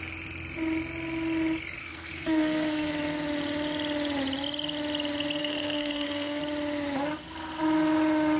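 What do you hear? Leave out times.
J.C.K Kawasaki 21V cordless drill spinning a pocket-hole drill bit through a pocket-hole jig into a wooden board. The motor whines in several runs of the trigger.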